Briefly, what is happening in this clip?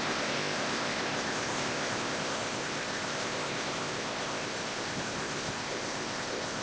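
Waterfall pouring into a rocky pool: a steady, unbroken rush of falling water.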